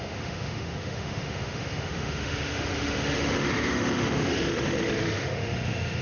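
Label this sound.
road traffic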